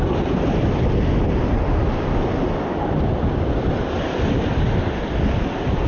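Sea surf washing and breaking over a rocky shore in a steady rush, with wind buffeting the microphone.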